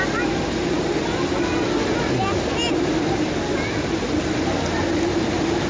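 Steady ambient noise at a public swimming pool: a continuous rush of water with faint, distant voices over it.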